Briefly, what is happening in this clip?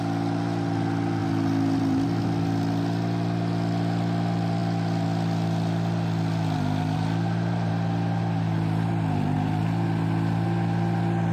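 VST Shakti mini tractor's diesel engine running steadily under load as it pulls a rotavator through flooded paddy mud.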